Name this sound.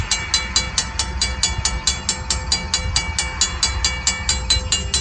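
crossing bell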